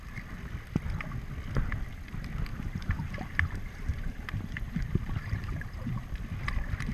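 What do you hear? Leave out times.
Underwater sound as picked up by a submerged camera.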